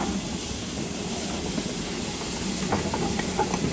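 Steady hiss of steam from a standing steam locomotive, with a few light clicks in the second half.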